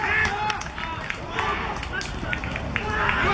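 Youth footballers and onlookers shouting and calling out in short, scattered shouts just after a goal, with a few sharp clicks among them.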